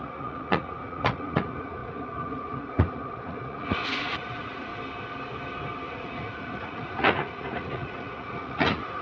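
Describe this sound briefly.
Paper-cutting guillotine machine running with a steady hum.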